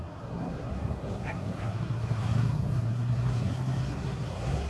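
A motor vehicle engine running close by, a steady low hum that builds over the first two seconds and then holds. Two short high squeaks sound about one and a half seconds in.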